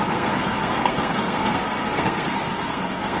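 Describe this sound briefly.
Suzuki SV650 motorcycle ridden at steady road speed.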